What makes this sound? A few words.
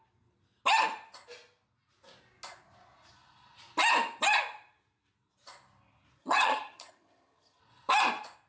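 dog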